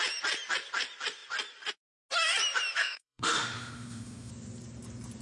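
Kitten mewing in a rapid string of short, high squeaky cries for about two seconds, then a few more a moment later. After that, about halfway through, a steady low hum with a faint hiss takes over.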